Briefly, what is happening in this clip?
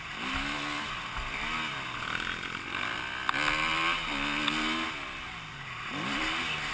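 KTM EXC-F 250's single-cylinder four-stroke engine being ridden hard, revving up and down over and over with throttle and gear changes.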